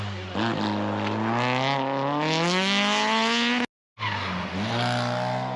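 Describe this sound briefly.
Rally car engine at high revs.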